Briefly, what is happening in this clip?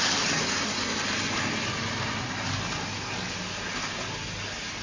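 Bachmann Wickham Type 27 trolley, an OO gauge model railcar, running along the track.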